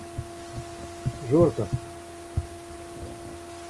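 A man's short laugh about one and a half seconds in, over a steady hum, with a few faint low knocks.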